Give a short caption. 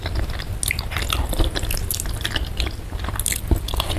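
Close-miked wet chewing and slurping of spicy chicken noodles and chicken meatballs, with frequent small clicks and crunches, over a steady low hum.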